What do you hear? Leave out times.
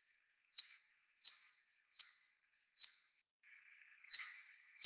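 Female black redstart calling.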